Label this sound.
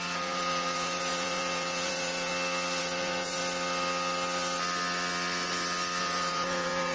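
spray gun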